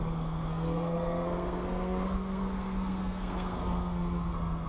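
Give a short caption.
1994 Mazda Miata NA8's 1.8-litre four-cylinder engine pulling hard through an autocross course, heard from inside the open cockpit.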